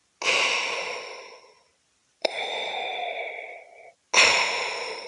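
Darth Vader's mechanical respirator breathing: slow, noisy in-and-out breaths, three full ones after the tail of one at the start, each one to two seconds long with short silent gaps between.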